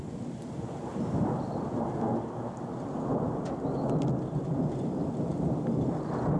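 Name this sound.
thunderstorm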